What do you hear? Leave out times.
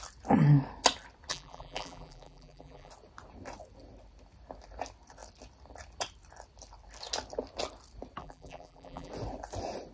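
A person chewing and biting crispy fried chicken close to the microphone: faint, irregular crunches and wet mouth clicks.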